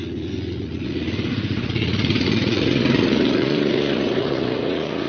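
A motor vehicle engine running steadily, growing louder toward the middle and then slowly fading.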